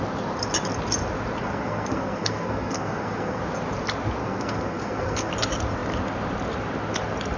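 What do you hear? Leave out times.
Eating by hand from steel bowls of watered rice: scattered light clicks and clinks of bangles and fingers against the steel, with some chewing, over a steady low hum.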